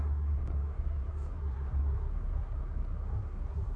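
A steady low hum of room tone with no voice, and a faint brief rustle right at the start.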